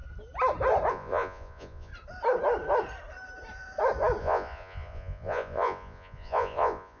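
A dog barking in five short bursts of two to four barks each.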